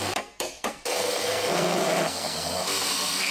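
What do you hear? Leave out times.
Power drill cutting out the roof spot welds of a car body, running in long steady stretches.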